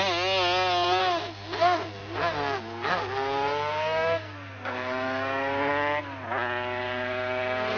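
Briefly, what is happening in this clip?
Motorcycle engine accelerating hard.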